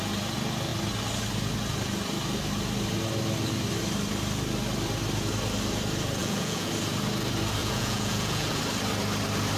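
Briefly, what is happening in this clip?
Small gasoline engines of a Craftsman 12.5 hp riding lawn tractor and the 13.5 hp engine of a towed 60-inch Swisher pull-behind mower running steadily while mowing long grass, growing slowly louder as the rig comes closer.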